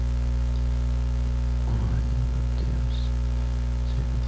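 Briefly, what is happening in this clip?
Steady electrical mains hum with a buzz above it, a constant low drone of several even tones.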